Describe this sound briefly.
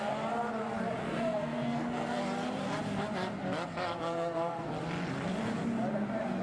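Several banger-racing cars' engines revving hard at once.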